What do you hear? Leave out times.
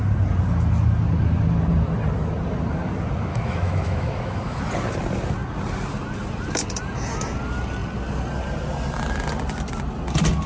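A siren wailing.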